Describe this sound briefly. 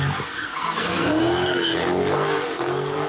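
Dodge Charger's V8 revving hard through burnouts and donuts, rear tyres spinning and squealing on the asphalt.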